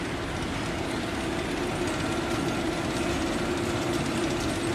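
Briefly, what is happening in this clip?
Steady industrial machinery running.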